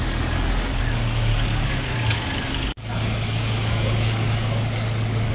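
Motor vehicle engine noise: a steady low hum over street hiss, broken by a brief dropout about halfway through.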